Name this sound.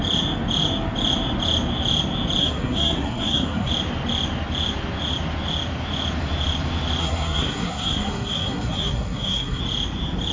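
cricket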